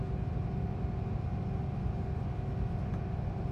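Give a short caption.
Steady low drone heard from inside a Scania K410EB6 coach on the move: its 13-litre straight-six diesel and road noise, at an even pace, with a constant hum over the rumble.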